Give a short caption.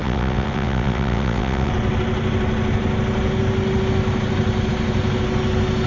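Heavy diesel truck engine running steadily at idle, a continuous drone that does not change in pitch.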